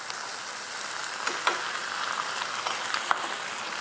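Clams, shrimp, onion and mushroom sizzling steadily in a small pan over a gas flame, with white wine just added, and a few light clicks of the spoon or shells against the pan.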